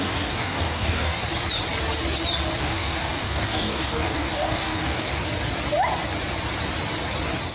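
Steady rushing noise like running water, with faint voices of people in the background.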